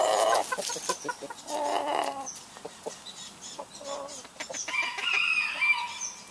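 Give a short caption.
Chickens mating: roosters mounting a Mille Fleur hen.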